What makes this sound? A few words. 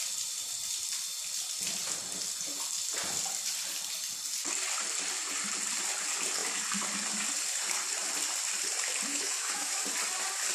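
pouring water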